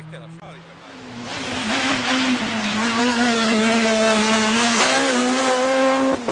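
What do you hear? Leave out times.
Rally cars' engines revving hard as they pass at speed, four passes one after another, the pitch climbing and dropping in steps with the gear changes.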